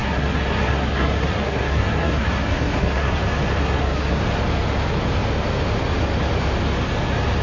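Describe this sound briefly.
AS350 Écureuil helicopter in flight: steady rotor and turbine noise with a deep low hum and a faint thin whine above it.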